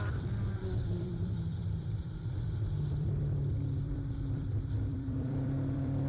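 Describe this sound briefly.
Four-cylinder dirt-track race car's engine heard from inside the cockpit at racing speed.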